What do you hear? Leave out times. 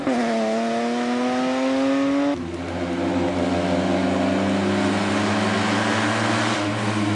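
A BMW E36 rally car's engine is driven hard through a corner, climbing in pitch and dropping back at each gear change.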